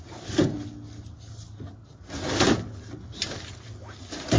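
Steel frame sections of a Field & Stream Stealth II climbing tree stand clanking and scraping against each other as the two halves are nested together, with three knocks and the loudest near the end.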